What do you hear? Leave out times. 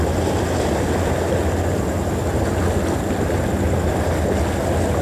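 Steady low rumble of sea surf washing on the rocky shore, with a steady low hum beneath it.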